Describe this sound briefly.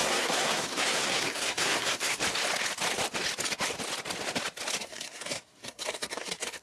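Aluminium foil crinkling and crackling as it is folded and crimped up around a rack of beef ribs into a foil boat.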